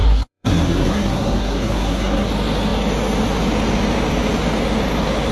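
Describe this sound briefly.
Biogas-fuelled generator engine running steadily, heard up close.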